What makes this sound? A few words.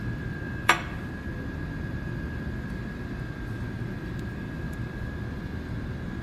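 ventilation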